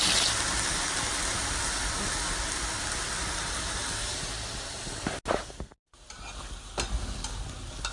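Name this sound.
frying food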